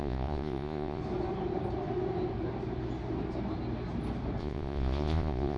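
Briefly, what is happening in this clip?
Interior of a moving subway train crossing a bridge: a steady running rumble of wheels on rail, with scattered light clicks.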